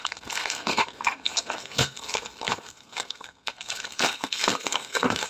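Bubble-wrap packaging crinkling and crackling as it is unwrapped by hand, in irregular crackles with a brief pause a little past halfway.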